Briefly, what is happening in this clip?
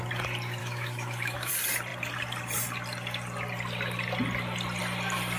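Aquarium filter running: water trickles and drips into the tank over a steady electric hum.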